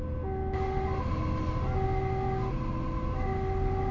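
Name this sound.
siren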